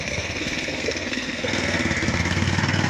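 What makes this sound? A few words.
engine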